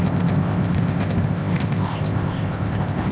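Hoofbeats of a horse cantering on turf, heard faintly from a distance as scattered light thuds over a steady low hum.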